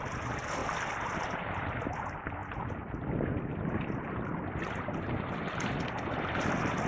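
Wind buffeting the microphone over small waves lapping on a pebble beach, a steady rushing noise with no distinct events.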